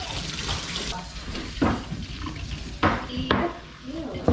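Kitchen tap running onto a cucumber being rinsed in a steel sink, stopping about a second in. Then a few sharp knocks of a chef's knife slicing cucumbers on a wooden cutting board.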